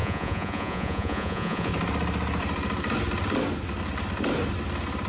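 KTM EXC supermoto's single-cylinder four-stroke engine, just electric-started cold and idling with an uneven, lumpy beat. It is blipped briefly twice, about three and four seconds in, to warm it before an oil change.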